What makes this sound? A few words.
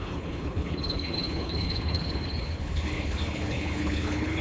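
crossing bell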